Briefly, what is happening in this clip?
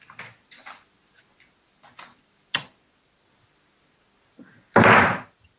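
A few light clicks and knocks.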